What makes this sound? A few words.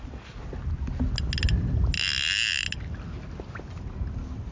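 fishing reel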